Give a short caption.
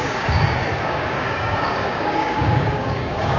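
Volleyball bouncing on a gym floor: four dull thuds at uneven spacing in a large echoing hall, over steady crowd chatter.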